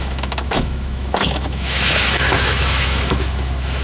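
Car ignition key being turned: a few sharp clicks, the loudest about one and a half seconds in, then a soft rustle. The engine does not crank.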